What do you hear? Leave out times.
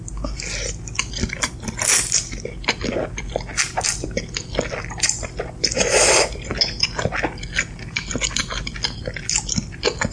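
Close-miked mouth sounds of eating creamy cheese-and-mushroom pasta: slurping in noodles and chewing them with many small, wet, irregular clicks.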